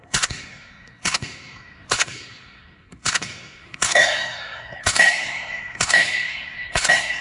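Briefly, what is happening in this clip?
AK-pattern rifles firing.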